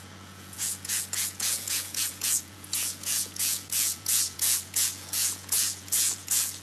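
Pastry brush stroking egg wash onto proved brioche dough: short bristly swishes at about three a second, starting about half a second in, over a steady low hum.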